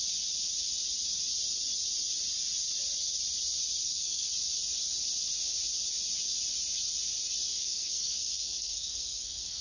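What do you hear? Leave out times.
Chorus of cicadas in the trees.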